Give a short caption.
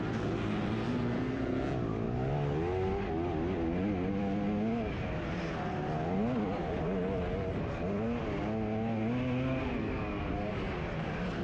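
Motocross bike engine running hard under the rider, its pitch rising and falling again and again as the throttle is opened and closed through the track.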